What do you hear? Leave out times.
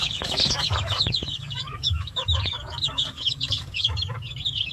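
Young chicks peeping in a dense chorus, mixed with some clucking.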